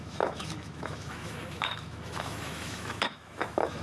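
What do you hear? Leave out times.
Concrete interlocking paving stones set by hand, clacking and clinking against one another in sharp, irregular knocks.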